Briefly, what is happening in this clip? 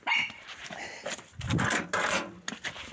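A dog barking in short, irregular bursts.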